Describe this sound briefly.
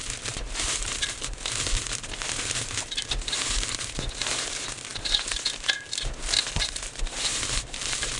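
Blocks of gym chalk crushed and crumbled between the fingers: a dense, unbroken run of dry crunches and crackles as the chunks break down into powder.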